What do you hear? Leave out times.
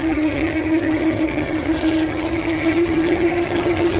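Electric drive of a 1/10-scale Boom Racing BRX02 RC crawler (Hobbywing Fusion motor and geartrain) whining steadily as it crawls at low speed, with the rustle and crunch of dry leaves under its tyres.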